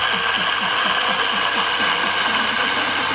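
Osterizer 10-speed blender running, grinding peanuts into a coarse meal: a steady high motor whine over a fast, even churning of the nuts in the jar.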